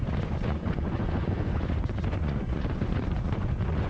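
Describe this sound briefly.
Outboard motor of a tiller-steered Bester 450 boat running under way, with heavy wind buffeting the microphone.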